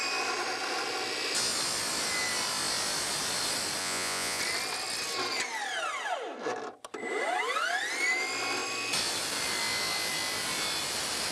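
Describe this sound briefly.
Milwaukee M18 Fuel 14-inch cordless abrasive chop saw making three cuts through steel studs and steel tubing. Each time the motor spins up with a rising whine.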